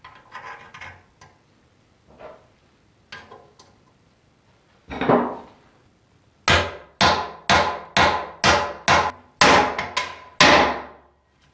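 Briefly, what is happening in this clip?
Hammer blows on an impact socket used as a drift, driving a new steering-head bearing race into the headstock of a 1978 Honda ATC 90 frame. A single knock comes first.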